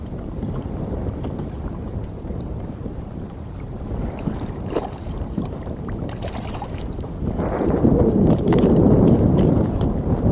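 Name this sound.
wind and water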